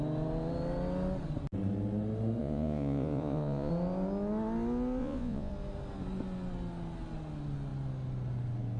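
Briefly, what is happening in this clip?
Onboard sound of a Kawasaki Z900's inline-four engine under way. The revs climb and fall over and over, with sudden drops at gear changes and longer dips as the throttle is rolled off and opened again.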